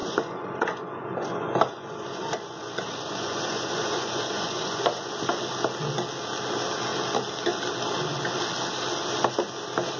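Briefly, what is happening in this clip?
Prawn masala gravy sizzling steadily in a stainless steel kadai, with a perforated metal skimmer scraping and clicking against the pan as it is stirred.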